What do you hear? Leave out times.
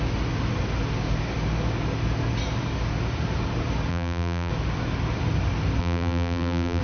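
Road traffic on a busy city street: a steady low engine hum under a constant wash of passing vehicles.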